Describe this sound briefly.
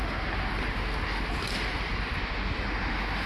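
Steady low rumble of a nearby car and street traffic.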